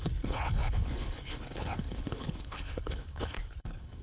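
Boots crunching and scuffing on packed snow and ice, irregular steps, with one much louder sharp knock near the end. It cuts off abruptly to a quieter steady hum just before the end.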